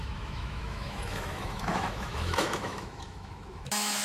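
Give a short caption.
Scattered sharp knocks and clicks.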